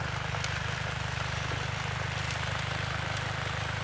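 Snowblower engine running steadily as it clears snow.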